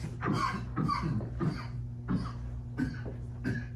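A man coughing, about six short coughs spread over a few seconds, over a steady low electrical hum.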